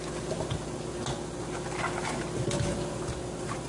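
A few faint, light taps and clicks as pieces of eggplant are laid in a metal wok on top of fish and vegetables.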